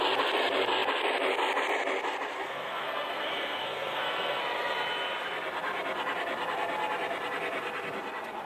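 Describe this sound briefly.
HO scale model freight train running along the track: a steady rolling, rubbing noise of the wheels on the rails and the locomotive's drive.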